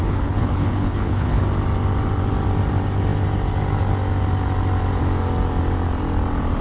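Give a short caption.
Motorcycle engine running under way, with a steady low rumble.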